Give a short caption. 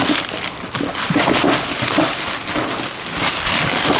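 Shiny metallic gift wrap being torn and crumpled off a cardboard toy box.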